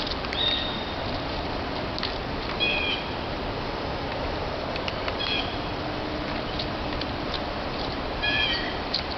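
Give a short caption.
Small birds at a seed feeder over a steady hiss.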